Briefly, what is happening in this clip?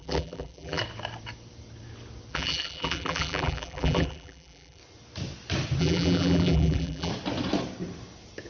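Metal hand tools and parts of an electric brake motor clinking and knocking on a workbench during disassembly.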